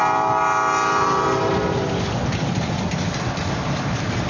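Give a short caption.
Diesel locomotive air horn sounding the grade-crossing signal as the train nears the crossing: two long blasts, a short one and a final long one, each a chord of several steady notes. After the horn stops, the low rumble of the approaching train takes over.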